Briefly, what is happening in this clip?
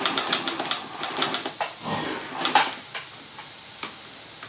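Sewing machine stitching through the layers of a quilt.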